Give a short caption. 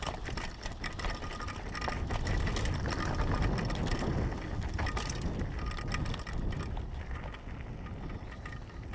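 Downhill mountain bike descending a dirt trail, heard from a camera mounted on the rider: wind buffeting the microphone, tyres rumbling over the dirt, and the bike rattling and clicking over bumps.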